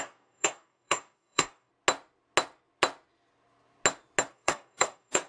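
Ball-peen hammer tapping the clipped end of a carpet-tack nail on a steel anvil block, peening it into a mushroomed rivet head. Light metallic taps with a short ring, about two a second, then after a pause of about a second a quicker run at about three a second.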